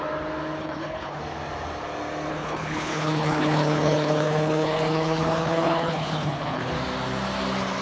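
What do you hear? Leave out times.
Cars on a race track: a yellow Porsche 911 GT3's flat-six rising in revs as it accelerates away and fades.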